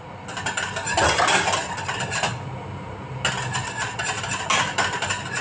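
Wire whisk stirring and scraping in a stainless steel saucepan of caramel cream heating to just below the boil. The strokes come unevenly, loudest about a second in, with a couple of sharp metal clicks near the end.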